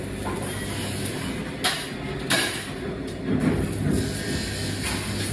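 Workshop noise: a steady electrical hum from the machinery, with two sharp metal clanks a little over half a second apart, about two seconds in.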